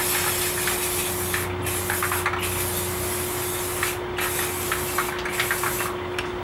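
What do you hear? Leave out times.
Aerosol can of Rust-Oleum matte clear coat spraying in long hissing passes, with several short breaks between passes.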